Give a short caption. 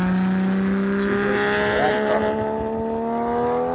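Car engine accelerating hard.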